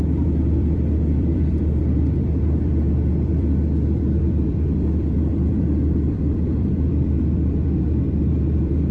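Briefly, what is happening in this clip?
Boeing 737-800 cabin noise heard from a window seat over the wing while climbing after takeoff: the steady, loud low rumble of the CFM56-7B turbofan engines and the airflow over the fuselage.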